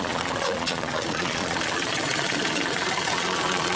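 John Deere 2032R compact tractor's three-cylinder diesel engine idling steadily while it warms up, not yet up to temperature.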